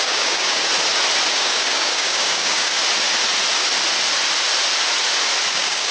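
Strong wind blowing steadily, a loud, even rushing hiss that neither rises nor falls.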